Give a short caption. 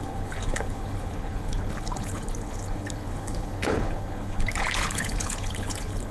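Gloved hands squishing raw chicken wings in a watery soy marinade in a large steel bowl: irregular wet squelches, with marinade dripping and trickling back into the bowl. A faint steady hum runs underneath.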